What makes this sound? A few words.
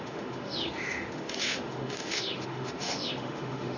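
bird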